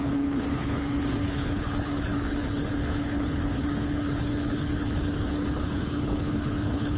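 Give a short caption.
Wind over the microphone and a Yamaha FZ V3's single-cylinder engine running steadily at highway speed, with one steady engine tone under the wind.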